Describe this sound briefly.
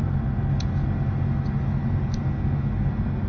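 Steady low rumble of background noise, with a few faint short clicks scattered through it.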